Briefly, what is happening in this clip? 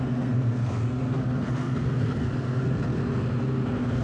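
Towboat's engine running steadily underway, a constant low hum that holds the same pitch and level throughout.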